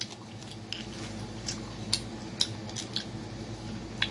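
Close-miked eating of spicy shellfish: scattered small clicks and crackles of chewing and of fingers picking at the shells, over a steady low hum.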